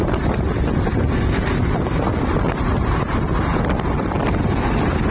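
Wind buffeting the microphone: a steady, loud low rumble with no clear tones.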